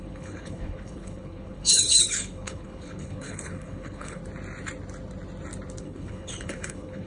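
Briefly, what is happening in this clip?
Handling of a phone case and its gold metal plate and chain accessory: light clicks and taps.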